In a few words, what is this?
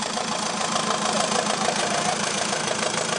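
truck engine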